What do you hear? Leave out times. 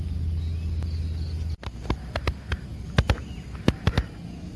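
Outdoor forest ambience.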